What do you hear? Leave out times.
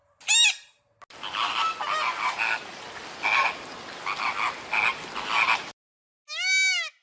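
Scarlet macaws squawking, four harsh calls in a row.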